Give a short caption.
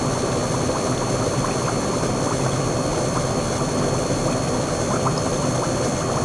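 Small gear pump circulating water into a stainless steel bowl: a steady bubbling, splashing stream, the pump pushing liquid and air alternately.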